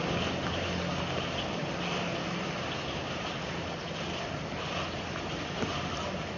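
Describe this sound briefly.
Steady hiss of rain and water running along a flooded street.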